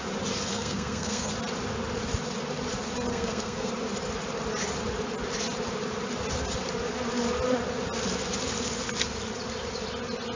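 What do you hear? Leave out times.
Swarm of honeybees buzzing steadily, with soft rustling now and then as a bundle of grass sweeps bees along the hive box toward its entrance.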